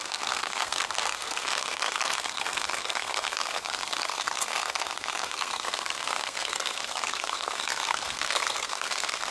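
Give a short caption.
Steady rain pattering as a dense crackle of small drops.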